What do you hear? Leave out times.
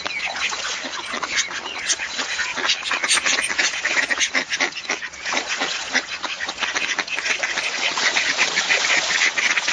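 Many mallards quacking at once in a busy, continuous chatter, starting after a brief silence.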